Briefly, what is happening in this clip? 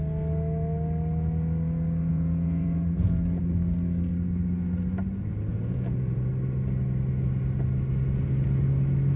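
Infiniti G37x's V6 with aftermarket intakes and exhaust accelerating.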